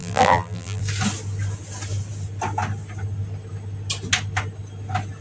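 Scattered small clicks and ticks, about eight over the few seconds, with a pair close together near the start of the last third, over a low steady electrical hum.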